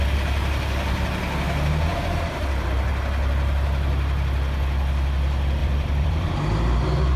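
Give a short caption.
City transit bus engine running steadily.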